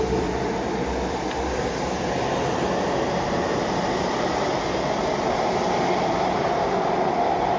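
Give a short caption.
Siemens C651 metro train's GTO-VVVF traction inverters whining as it pulls away. A steady high tone comes first.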